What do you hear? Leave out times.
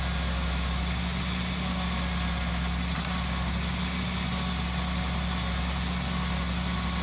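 Log truck's diesel engine running steadily while it drives the hydraulic knuckle-boom loader crane as the grapple swings and lifts logs.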